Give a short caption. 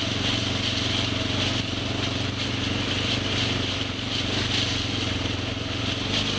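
ATV engine running at a steady, even pitch throughout.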